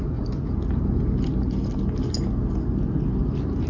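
Kittens chewing and biting small pieces of meat, with many small, irregular clicks of chewing over a steady low rumble.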